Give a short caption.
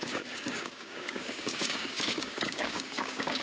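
Mountain bike rattling and clattering down a rocky trail, its tyres knocking over rocks and the bike's parts clattering in a rapid, uneven stream of clicks and knocks.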